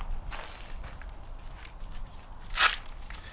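Footsteps and light scuffing on a dirt surface, with one sharp scrape about two and a half seconds in, over a steady low rumble.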